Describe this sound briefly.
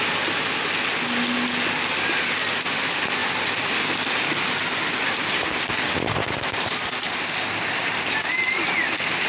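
Steady rain falling, an even hiss with scattered drop ticks.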